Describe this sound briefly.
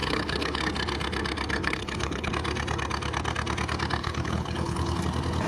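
Willys jeep's four-cylinder engine running steadily under way on only three cylinders, one cylinder dead, heard from inside the canvas-topped cab.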